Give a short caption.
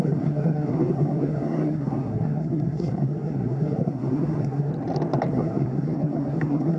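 Steady rumble of wind and road noise on the microphone of an action camera riding in a pack of road bicycles climbing a hill.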